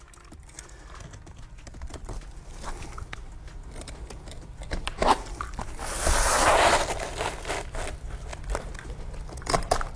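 Asphalt shingle being handled and cut with a utility knife: gritty crunching, crinkling and scraping, with a longer, louder scrape about five and a half to six and a half seconds in.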